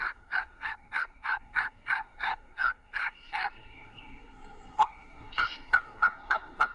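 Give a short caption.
Wild turkey hen yelping.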